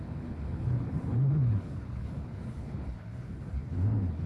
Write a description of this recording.
wind forcing its way into the apartment through a narrow slit in the window frame, creating mumbling and rumbling growls. construction works on the outside.